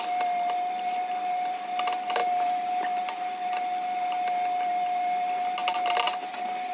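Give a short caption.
Light metallic clicks and ticks of piston rings being spread and slid into the grooves of an A-Series piston, scattered and irregular.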